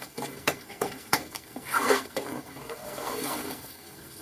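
Metal spatula stirring thick, creamy gravy in an aluminium pan, scraping and knocking irregularly against the pan a few times a second. The stirring is kept up so the added cream does not split.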